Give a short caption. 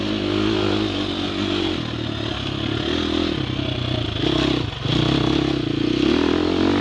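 Dirt bike engine revving up and falling off again and again while riding a rough trail, with scattered knocks and clatter from the bike over the bumps.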